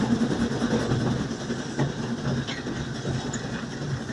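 Cab noise of a Kp4 narrow-gauge steam locomotive under way: a steady running rumble with a few faint clicks.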